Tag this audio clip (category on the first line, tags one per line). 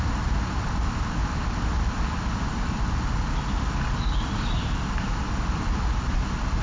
Soundscapes > Nature
nature
soundscape
natural-soundscape
alice-holt-forest
meadow
raspberry-pi
phenological-recording
field-recording